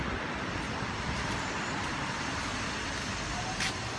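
Steady road traffic noise on a city street.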